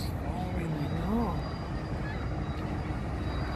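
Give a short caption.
Steady low rumble of passing ship engines, without a horn.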